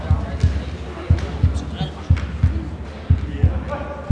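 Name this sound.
thumping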